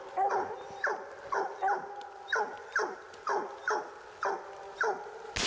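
Coonhounds barking treed at a raccoon, short falling barks about two a second, the steady tree bark that tells the hunter the game is up the tree. Near the end the barking stops and a single gunshot goes off.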